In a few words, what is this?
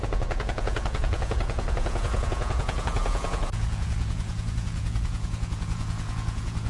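helicopter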